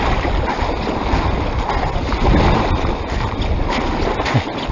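Wind buffeting the microphone over small waves lapping on a gravel lakeshore, with footsteps crunching on the gravel at a walking pace.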